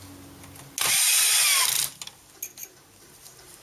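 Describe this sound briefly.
The exposed carriage and gear mechanism of an HP inkjet printer being worked by hand, with scattered light clicks.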